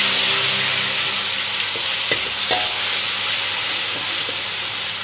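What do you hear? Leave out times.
Ground red spice paste sizzling in hot oil in a metal wok, stirred with a metal spatula that scrapes and taps the pan now and then; the paste is being sautéed until fragrant.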